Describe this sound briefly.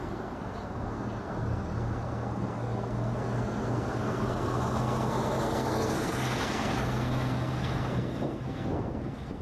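Diesel engine of a Hyundai tracked excavator running under load as it works its hydraulic demolition arm, with a steady engine hum. Over it come surges of crunching and crashing as concrete walls are broken and fall.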